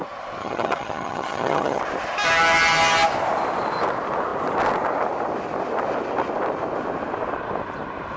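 A truck's horn sounds one blast of about a second, roughly two seconds in, over the steady engine and tyre noise of a lorry passing close by.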